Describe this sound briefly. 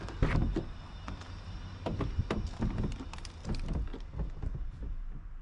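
A Volkswagen sedan's rear door being opened by hand.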